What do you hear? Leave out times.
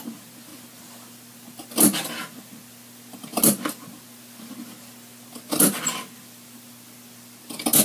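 Fabric scissors snipping notches into the edge of a lined jabot to mark the pleats.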